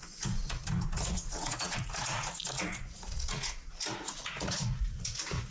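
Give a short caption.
Keys jangling, with many quick small metal clicks and rattles as a room door is unlocked.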